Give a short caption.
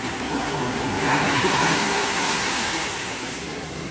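Big monsoon waves breaking and washing up a sandy beach, the surf swelling and easing with each wave.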